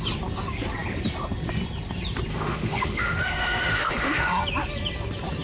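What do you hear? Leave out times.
A flock of chickens calling while feeding: clucking and many short peeps throughout.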